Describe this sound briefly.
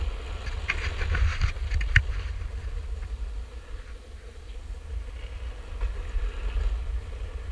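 Longboard wheels rolling fast down an asphalt road, with wind buffeting on the microphone as a loud, fluctuating low rumble.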